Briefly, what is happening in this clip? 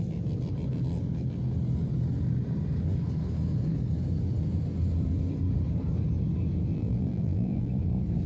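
Engines and exhausts of a slow procession of cars, many of them Mazda rotary-engined, rumbling past at low revs in a steady, unbroken mass.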